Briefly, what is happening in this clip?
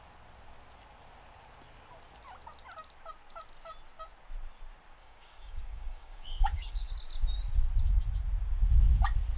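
Merriam's wild turkeys calling: several runs of rapid, repeated notes, including gobbling.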